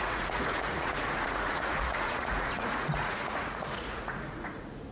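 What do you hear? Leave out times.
Audience applauding.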